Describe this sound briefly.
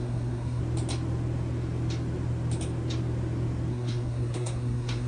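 Room tone.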